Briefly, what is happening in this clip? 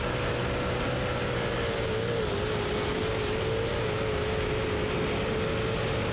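305 sprint car's V8 engine at racing speed, heard from an onboard camera: a loud, steady engine note with wind rush.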